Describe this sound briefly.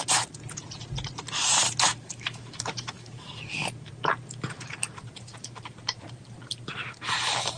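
Close-miked eating of malatang: continual chewing with small wet clicks and crunches.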